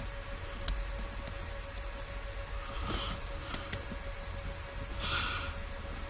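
Small handling sounds of a plastic wiring-harness connector being worked with a small screwdriver and a wire pin: a few sharp little clicks, two of them close together about halfway through, and a couple of soft rustles, over a faint steady hum.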